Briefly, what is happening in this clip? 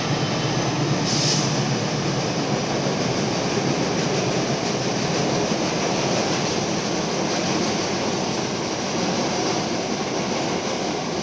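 Ciremai Express passenger train, hauled by a diesel-electric locomotive, approaching and crossing a high steel trestle railway bridge.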